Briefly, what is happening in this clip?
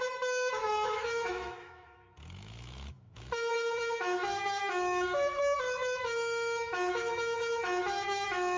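A tune played on multi-tone truck air horns, stepping quickly from note to note.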